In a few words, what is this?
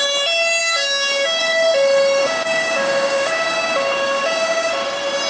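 siren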